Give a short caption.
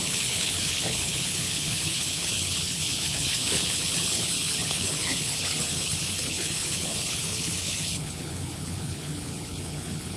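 Beef steaks sizzling on a hot flat steel griddle: a steady, hissing sizzle.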